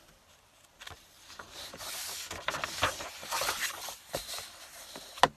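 Paper scroll being rolled on to a fresh blank section and smoothed flat: a spell of paper rustling and crackling, with one sharp tap near the end.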